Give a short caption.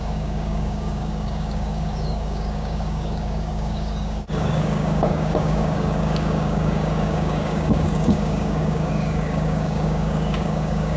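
Steady low hum of road vehicles idling while they wait at the lowered level-crossing barriers, with a few sharp clicks.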